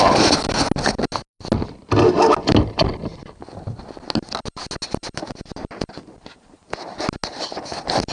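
Handling noise against a small boat's hull while a catch is brought in: irregular knocks, clicks and scrapes. There is a burst of rustling noise in the first second, a sharp knock just before two seconds in, and another scraping stretch around two to three seconds in. Scattered clicks follow.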